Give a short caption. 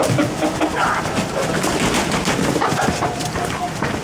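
Marans chickens making soft, short, low clucking calls, with scattered clicks among them.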